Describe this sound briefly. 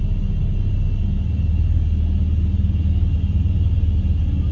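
Car engine and road noise heard from inside the cabin as the car climbs a steep hill.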